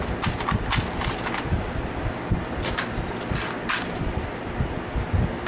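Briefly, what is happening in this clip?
Clear plastic case of small nail-art jars handled and turned, its lid and jars giving irregular clicks and rattles, over the steady noise of a room fan.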